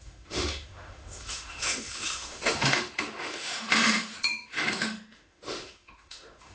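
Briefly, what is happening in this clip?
Spoons and chopsticks clinking and scraping against ceramic bowls during a meal, in scattered short clicks, with chewing and slurping of soup.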